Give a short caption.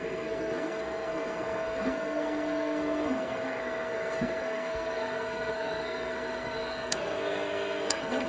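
Stepper motors of a LowRider 3 CNC driving the plasma torch head along its path in a dry test cycle, with the torch not firing.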